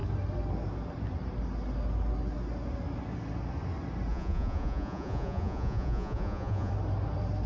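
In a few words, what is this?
room noise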